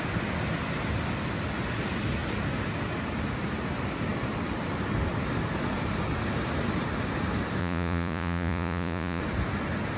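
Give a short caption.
Ocean surf breaking on a beach, a steady rush of noise with wind buffeting the microphone.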